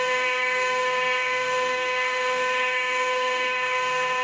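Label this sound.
buzzer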